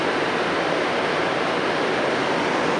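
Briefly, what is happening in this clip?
MR-73 rubber-tyred metro train heard from inside the car, pulling away from a station and running into the tunnel.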